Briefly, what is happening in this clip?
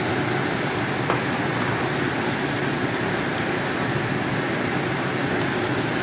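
Green bell pepper stir-frying in a stainless steel wok over a high gas flame: a steady sizzle, with a metal spatula scraping and clanking against the wok now and then.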